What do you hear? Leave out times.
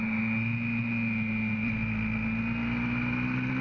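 YCF 125cc four-stroke pit bike engine heard close from an onboard camera, revving up and down through the corners, with wind rushing over the microphone.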